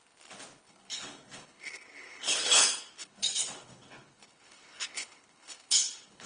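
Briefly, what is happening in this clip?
Irregular clinks and clatters of hard objects knocking together, like dishes and cutlery being handled.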